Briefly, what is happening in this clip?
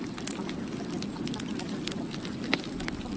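Steady low rushing noise scattered with irregular sharp crackles, like a crackling fire.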